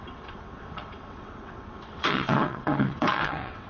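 Plastic 5-gallon buckets knocking and thudding as they are handled and one is worked inside the other: a couple of light clicks, then a quick run of about five loud knocks a little before the end.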